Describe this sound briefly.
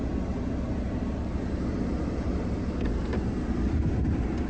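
Steady hum of a Mercedes-Benz GLB 250's turbocharged 2.0-litre four-cylinder idling at about 800 rpm, heard from inside the cabin.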